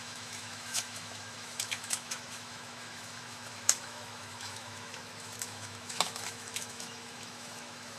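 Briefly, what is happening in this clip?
Large fillet knife cutting through a yellowtail snapper on a wooden board: scattered sharp clicks and knocks as the blade works through bone and meets the board.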